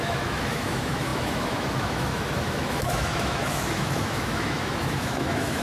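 A medicine ball slammed onto a rubber gym floor: one loud thud about two and a half seconds in, with a softer knock near the end, over a steady background hiss.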